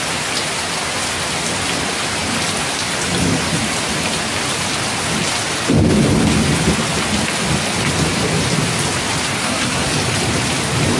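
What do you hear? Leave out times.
Heavy rain falling steadily in a thunderstorm.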